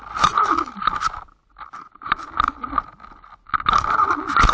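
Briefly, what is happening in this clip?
Underwater noise picked up through a line-mounted underwater camera housing while a hooked carp pulls on the line: a steady hum of water with many scraping clicks and knocks.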